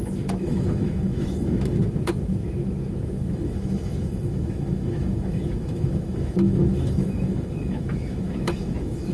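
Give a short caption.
Night Riviera sleeper train running: a steady low rumble with a few sharp clicks and knocks.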